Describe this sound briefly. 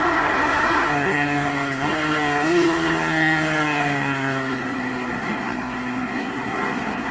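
Suzuki GSX-R150's single-cylinder four-stroke engine running on a winding road.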